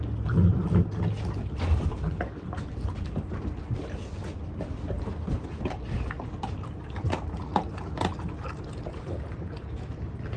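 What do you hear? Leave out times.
Mastiffs eating raw chicken: wet chewing and smacking, with many short, irregular crunches and cracks.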